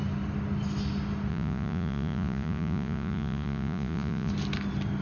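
An engine running steadily, a constant low hum that does not change in speed.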